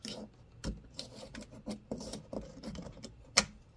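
3D printer at work, making irregular light clicks and ticks, about a dozen in all, the sharpest about three and a half seconds in.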